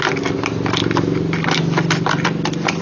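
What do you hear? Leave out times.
Quick light clicks and knocks of small items being handled on a desk and a small plastic drawer unit being opened, over a low steady hum.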